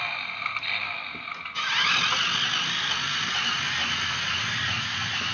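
Electric motor and plastic gearbox of a battery-powered remote-control toy Polaris RZR buggy whirring as it drives across a hardwood floor. The sound is uneven at first and turns louder and steady about one and a half seconds in.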